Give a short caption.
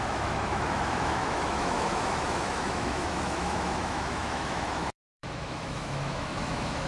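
Road traffic on a wet road: a steady hiss of tyres with the low hum of engines as a city bus approaches.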